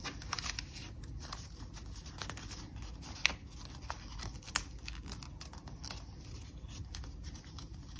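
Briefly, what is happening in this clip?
A sheet of origami paper being folded and creased by hand: faint, scattered crinkles and sharp little crackles over a low steady background hum.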